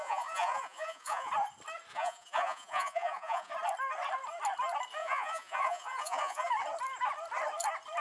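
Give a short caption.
A pack of beagles baying together, many voices overlapping without a break: the hounds are in full cry, running a rabbit's scent trail.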